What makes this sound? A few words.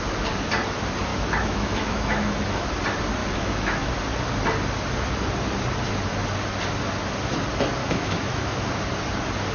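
engine hoist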